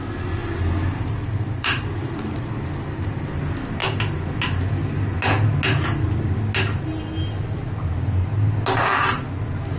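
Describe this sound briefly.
A metal spoon clinking and tapping against a glass baking dish while soft ground-chicken mixture is scooped and spread.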